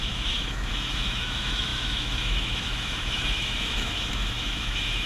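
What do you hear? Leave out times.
Kawasaki KFX400 ATV's single-cylinder four-stroke engine running steadily under way, tyres rolling over a dirt and gravel track.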